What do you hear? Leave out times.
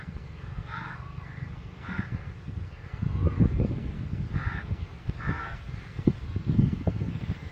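Crows cawing over and over.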